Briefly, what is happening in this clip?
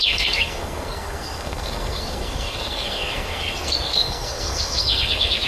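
Thrush nestlings begging in the nest.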